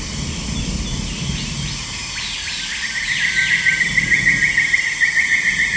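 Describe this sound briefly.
Rhythmic trilling animal calls.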